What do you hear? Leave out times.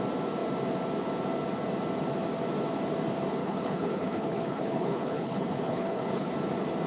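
Steady cabin drone of a Cessna P210R single-engine airplane in level flight: engine and propeller noise with a few faint steady tones running through it.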